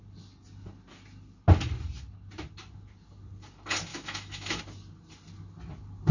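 Knocks and clatter of kitchen handling: a sharp knock nearly two seconds in, a brief rattle of lighter knocks around four seconds, and a heavy thump near the end.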